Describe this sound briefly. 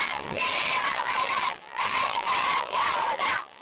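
A large crowd of children shouting and chanting together, loud and sustained, with short breaks between phrases.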